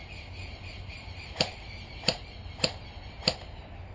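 Scoped airsoft rifle firing four sharp single shots about two-thirds of a second apart.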